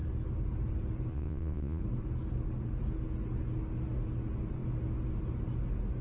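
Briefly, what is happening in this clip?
Steady rumble of a V/Line passenger train running along the line, heard from inside the carriage.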